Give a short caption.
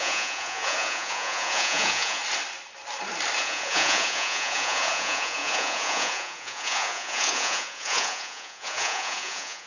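Mecanum-wheel robot drivebase driving on carpet: its drive motors and gearboxes give a steady high whine over a busy mechanical rattle. It stops briefly a few times.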